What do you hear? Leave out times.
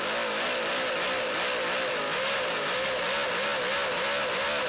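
Toyan FS-V800 model V8 four-stroke engine starting.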